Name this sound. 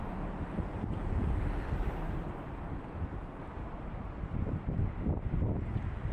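traffic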